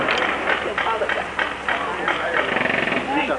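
Low, hushed voices with scuffing footsteps and short clicks and knocks on dirt close by.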